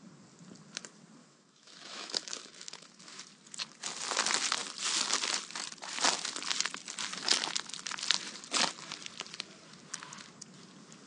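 Footsteps rustling and crunching through dry leaf litter. They start about two seconds in, are loudest in the middle, and fade away near the end.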